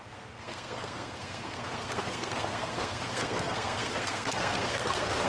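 Outdoor ambience fading in from silence: an even rushing noise with scattered sharp clicks and knocks over a faint low steady hum.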